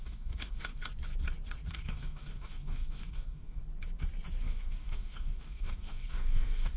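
Wooden coffee stirrer scraping and clicking against a plastic paint palette as paint is mixed, in quick repeated strokes with a brief pause about halfway through.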